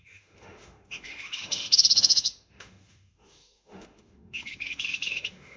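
A caged flamboyan babbler gives two rapid, buzzy rattling trills, the first about a second in and loudest, the second about four and a half seconds in, with a few short call notes at the start.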